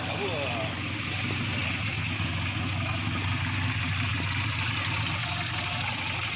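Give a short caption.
Suzuki Jimny 4x4 engines idling, a steady low drone that grows gradually louder through the clip.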